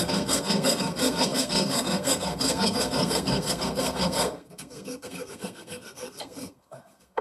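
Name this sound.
file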